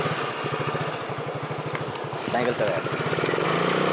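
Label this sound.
motorcycle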